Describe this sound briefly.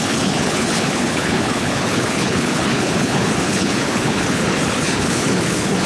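Steam-hauled train running steadily along the track: a continuous rumble of wheels on rails with faint irregular clicks.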